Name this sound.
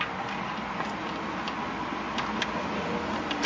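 plastic trim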